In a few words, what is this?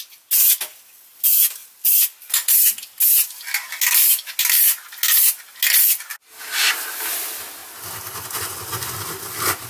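spray paint can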